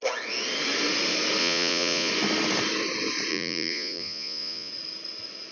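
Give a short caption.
A few faint taps and a sharp knock.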